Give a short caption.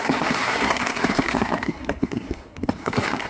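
Bright Star 'Hermes' 196-shot compound firework cake firing continuously: a dense, unbroken run of shots and aerial bursts, with long stretches of crackling.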